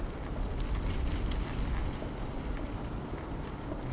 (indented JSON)
{
  "title": "berlin, friedelstraße: vor kulturverein kinski - the city, the country & me: in front of kinski club",
  "date": "2012-01-04 01:57:00",
  "description": "ivy leaves fluttering in the wind\nthe city, the country & me: january 4, 2012",
  "latitude": "52.49",
  "longitude": "13.43",
  "altitude": "46",
  "timezone": "Europe/Berlin"
}